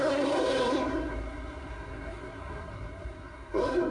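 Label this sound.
train horn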